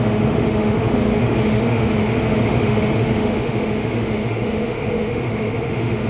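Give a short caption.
Band sawmill running, its blade cutting lengthwise through a large trembesi (rain tree) log: a steady, loud machine drone with a constant hum.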